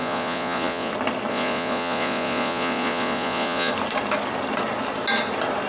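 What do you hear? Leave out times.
Chicken sauce simmering in a pot, a steady bubbling sizzle as it reduces toward a thick sauce. A metal spoon scrapes and clinks against the pot now and then, with a few sharp knocks spread through, as chicken pieces are lifted out.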